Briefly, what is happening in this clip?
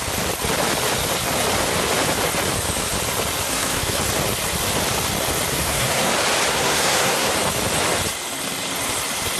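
CNC waterjet cutter's high-pressure jet hissing loudly as it cuts through a plate.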